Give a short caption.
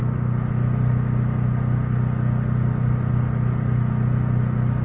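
An engine idling, a steady low hum that holds the same pitch throughout with no revving.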